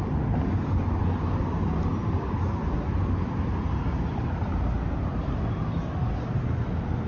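City road traffic: a steady low rumble of cars passing on nearby streets.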